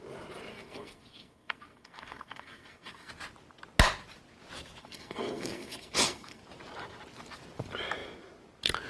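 Hard plastic parts of a Hasbro Tatooine Skiff toy being handled and pressed onto ball joints: rustling and scattered clicks, with one sharp click about three and a half seconds in.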